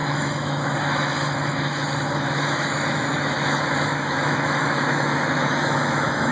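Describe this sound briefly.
John Deere 8850 tractor's 15.7-litre turbocharged V8 diesel running under load as it pulls a tillage implement, a steady drone that grows gradually louder as the tractor comes closer.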